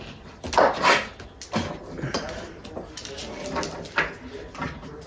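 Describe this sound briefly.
Rhodesian Ridgeback puppies scrambling in a wooden whelping box: irregular knocks, bumps and scrapes of paws and bodies against the wooden boards.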